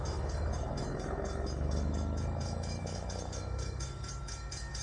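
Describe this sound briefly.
Multi-chime air horn of a CN SD75I diesel locomotive leading a freight train, sounded in long blasts.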